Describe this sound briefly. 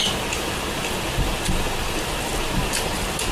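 Close-up eating sounds: wet chewing and lip smacking, with fingers squishing rice and fish curry against a steel plate, giving scattered small clicks and soft thumps.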